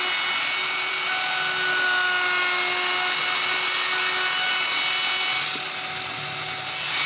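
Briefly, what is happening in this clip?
Hand-held plunge router running at speed, its spinning bit cutting a carved relief into a wooden panel: a steady motor whine over the hiss of the cut.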